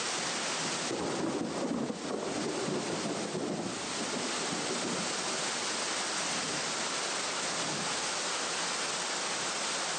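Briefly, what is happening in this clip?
Heavy thunderstorm rain pouring down as a steady hiss.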